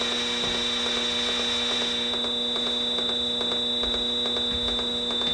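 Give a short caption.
Steady electric hum and buzz made of several held tones, played through small guitar amplifiers, with a faint fast pulse beneath it.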